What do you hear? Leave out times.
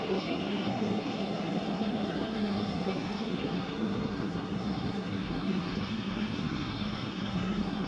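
Business jet's turbofan engines running on the runway and spooling up as it rolls for takeoff.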